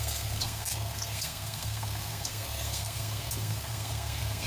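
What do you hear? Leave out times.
Potato chunks sizzling in hot oil in a kadai on high flame, with scattered crackles and pops of spitting oil.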